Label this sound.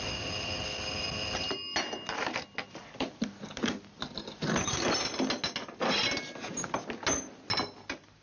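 doorbell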